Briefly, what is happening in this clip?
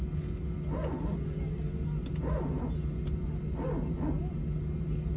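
Steady low rumble of an Airbus A320 cabin while the jet taxis.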